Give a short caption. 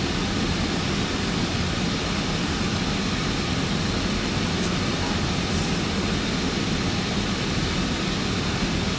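Steady flight-deck noise of an Airbus A320 on approach, a constant even rush that is strongest in the low range.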